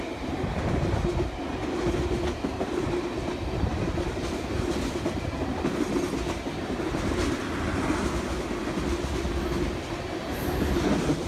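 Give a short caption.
A train rolling along the tracks with a steady running noise.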